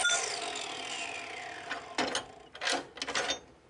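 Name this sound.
chop saw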